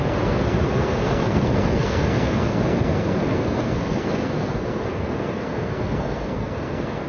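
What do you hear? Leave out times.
Rough surf and churning boat wake water in a tidal inlet, with wind buffeting the microphone.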